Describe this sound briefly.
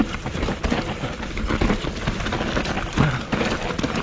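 Mountain bike riding fast down a dry dirt singletrack: tyres rumbling over packed earth and stones, with quick rattles and knocks from the bike as it hits roots and rocks.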